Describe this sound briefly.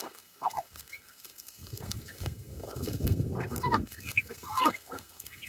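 Indian Runner ducklings peeping in short chirps while pecking and tearing at a bunch of lettuce held out by hand, their bills giving many sharp clicks among the leaves.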